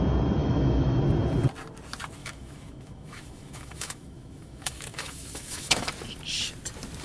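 Steady low rumble of an airliner's jet engines in flight, cutting off abruptly a little under one and a half seconds in. Faint scattered clicks and rustles follow.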